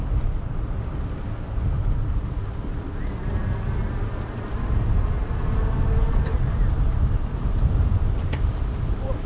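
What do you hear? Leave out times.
Wind buffeting the microphone of a moving bicycle, a deep fluctuating rush with a few faint clicks scattered through it.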